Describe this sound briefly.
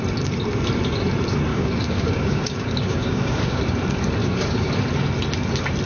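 Eggs deep-frying in hot oil in a wok: a steady sizzle with scattered sharp pops and crackles over a low rumble.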